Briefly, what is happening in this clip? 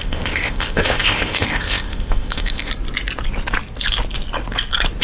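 Close-miked eating sounds: wet chewing and biting of sea snail meat, with many small irregular clicks and crackles.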